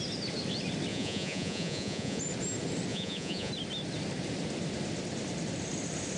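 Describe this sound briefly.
A stream flowing steadily.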